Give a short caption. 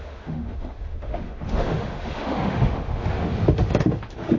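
Wind buffeting the microphone and water lapping against the hull of a drifting fishing boat, with irregular knocks and clatter as gear is handled on the deck.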